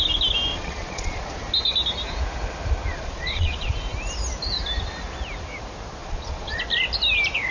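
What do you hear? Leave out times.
Birdsong: several birds giving short chirps and warbling phrases over a low outdoor rumble.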